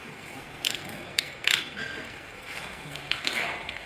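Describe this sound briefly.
Red plastic tile-leveling clips and wedges clicking and clattering, pushed into place by hand between large porcelain floor tiles, in irregular sharp clicks.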